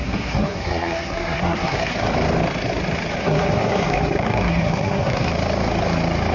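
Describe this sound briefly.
Single-rotor turbine helicopter running loud and steady as it flies in, sets down on the helipad and keeps running on the pad with its rotors turning.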